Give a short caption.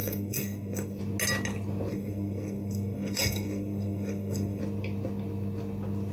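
Cutlery clinking lightly against a plate during a meal: about six short, sharp clicks at irregular intervals.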